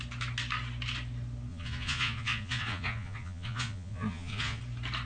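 Metal weight plates on plate-loaded dumbbells clicking and rattling in short, irregular clinks as they are curled up and lowered, over a steady low hum.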